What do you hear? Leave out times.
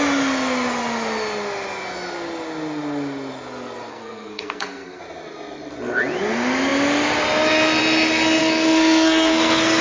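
Table-mounted router with a roundover bit.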